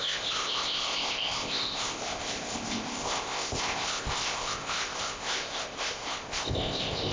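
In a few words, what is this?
paintbrush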